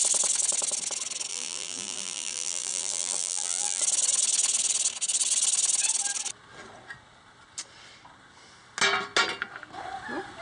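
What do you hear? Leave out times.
Hand sanding a hardwood propeller blade with a worn piece of 60-grit sandpaper.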